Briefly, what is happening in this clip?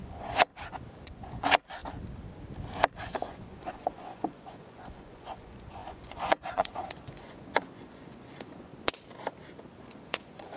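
Kitchen knife cutting raw potatoes on a wooden cutting board: irregular sharp knocks of the blade hitting the board.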